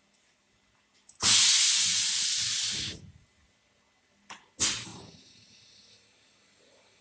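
Spray gun of an automatic cabinet door painting machine spraying finish coat with a loud air hiss. The first burst comes about one and a half seconds in, lasts nearly two seconds and tails off. A second, short burst comes about four and a half seconds in.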